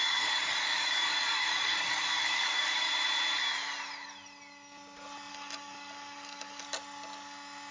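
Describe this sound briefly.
A workshop machine: a few clicks and knocks.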